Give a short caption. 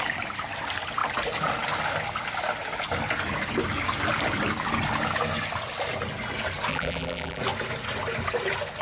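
Water splashing and churning as a crowd of koi thrash at the surface of their tank, over a steady rush of moving water, with many small slaps and splashes.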